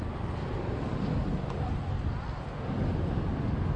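Wind buffeting the microphone, a steady low rumble, over open-air street noise with road traffic.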